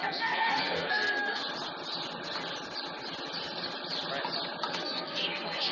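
A rooster crowing once, about half a second in, over a steady high chirping of insects.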